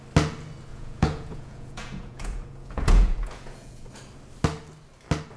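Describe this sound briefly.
A handful of sharp knocks and clicks at uneven intervals.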